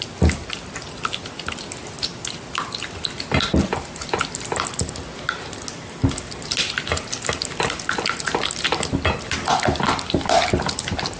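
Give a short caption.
Silicone spatula mashing and stirring soft cheese and butter in a glass bowl set over hot water, making wet squishing sounds with irregular scrapes and light knocks against the glass.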